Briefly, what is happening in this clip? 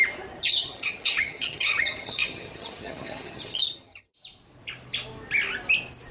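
Galapagos mockingbird singing.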